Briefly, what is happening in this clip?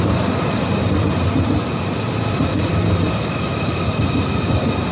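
A CR400-series Fuxing high-speed electric train running past a station platform at speed: a steady, dense rumble of wheels and rushing air.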